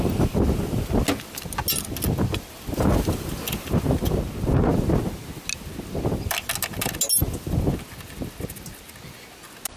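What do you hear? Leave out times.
Irregular metallic clicks and clinks of a wrench working the bolts of a VAZ 2106's upper front ball joint, metal tapping on metal as the joint is unbolted from the suspension arm.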